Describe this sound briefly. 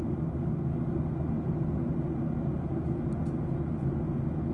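Steady drone of a Boeing 737-800's CFM56-7B turbofan engines and rushing air, heard from inside the passenger cabin in flight. A few faint clicks are heard.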